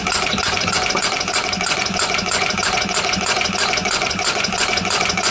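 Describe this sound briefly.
Small four-stroke hot-bulb model engine with solid fuel injection, running steadily on kerosene under its fly-ball governor, set for a lower speed. It makes a regular rapid clicking from the valve gear and injection pump.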